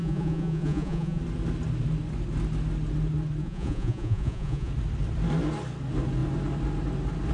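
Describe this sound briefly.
Race-prepared Chevrolet Nova's V8 engine heard from inside the cockpit as the car slows to a low speed.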